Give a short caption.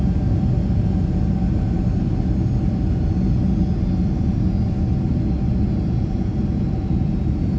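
Steady low rumble of a Boeing 767-300ER's jet engines and airflow heard inside the cabin beside the wing, on approach for landing.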